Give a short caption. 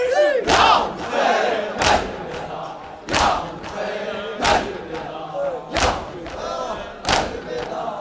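A crowd of mourners doing matam.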